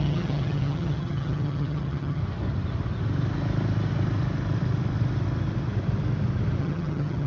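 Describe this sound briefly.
Diesel engines of heavy self-loader trucks, loaded with excavators, running at low speed.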